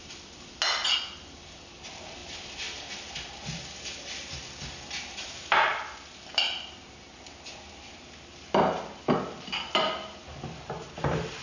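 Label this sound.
spoon and bowl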